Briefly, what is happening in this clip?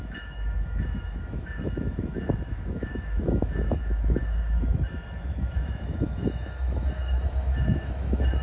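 Freight train passing: the wheels of covered hopper cars clatter over the rail joints with some steady wheel squeal.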